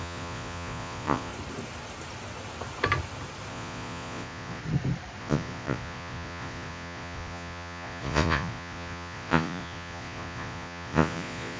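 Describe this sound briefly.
Large kitchen knife chopping meat and spring onions on a wooden cutting board.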